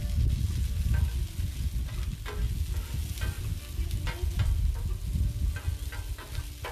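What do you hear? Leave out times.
Taquitos sizzling on a Blackstone flat-top griddle, a steady frying hiss.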